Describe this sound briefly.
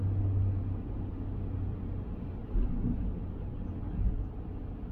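Dodge A100's slant-six engine running as the truck drives, heard inside the cab, its note swelling and easing a couple of times.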